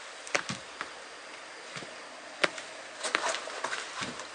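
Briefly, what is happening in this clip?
A cat playing on a rug: light rustling with scattered sharp clicks and taps as it rolls and bats at a toy and knocks a paper box helmet off its head.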